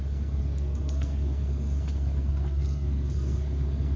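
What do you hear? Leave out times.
A steady low rumble.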